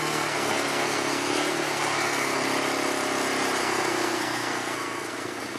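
Small vehicle engine running steadily while under way, a little quieter near the end.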